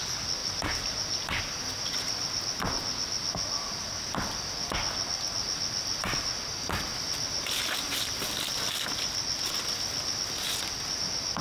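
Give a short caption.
Insects chirring steadily at a high pitch.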